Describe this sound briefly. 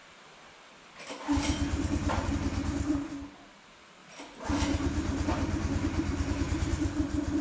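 A loud motor running steadily.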